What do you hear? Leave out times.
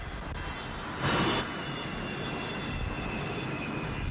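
Airliner jet engines winding down after shutdown at the gate.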